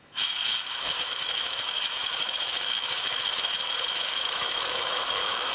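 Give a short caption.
Compressed air from a blow gun hissing into a 3D-printed PLA model turbine engine, which spins up with a whine of several rising tones.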